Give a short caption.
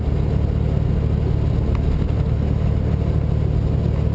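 Semi-truck diesel engine and road noise heard inside the cab while cruising at highway speed, a steady low drone.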